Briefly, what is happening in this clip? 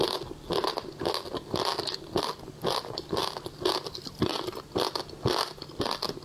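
Frozen passion fruit ice, studded with seeds, being bitten and chewed.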